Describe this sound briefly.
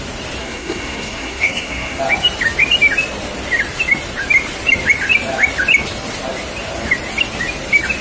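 Yellow-vented bulbul (trucukan) singing.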